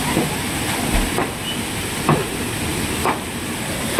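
Hands scooping and splashing muddy floodwater and silt, one short splash about every second, over a steady hiss.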